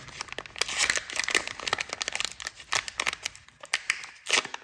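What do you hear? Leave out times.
Lux Purple Lotus soap wrapper being unwrapped by hand, a long run of crinkling and tearing as the wrapper is peeled off the bar.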